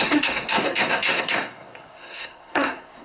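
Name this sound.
block plane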